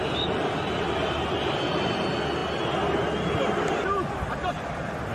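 Steady stadium crowd noise from a football broadcast, artificial crowd sound laid over a match played before empty stands, with a few faint shouts from the pitch.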